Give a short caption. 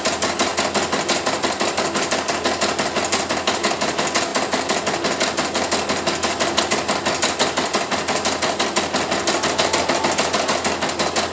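CNY E900 computerised embroidery machine stitching a design, with a rapid, even clatter of the needle that runs on without a break. The machine is working again after being repaired for a total power failure.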